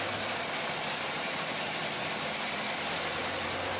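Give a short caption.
Small air-cooled single-cylinder engine, run on a bench without its cooling fan and shroud, catches at once and keeps running steadily. It is a heat run to see whether the engine can go without the fan.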